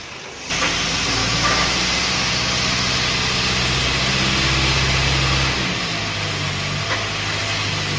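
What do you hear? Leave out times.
Diesel engine of an excavator-type crane running.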